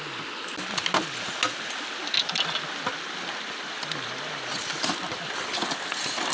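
Steady rush of a shallow river, with a handful of sharp knocks of a knife chopping green bamboo poles, the loudest around a second in.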